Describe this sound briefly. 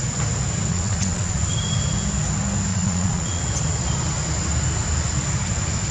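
Outdoor ambience: a steady high-pitched insect drone over a continuous low rumble.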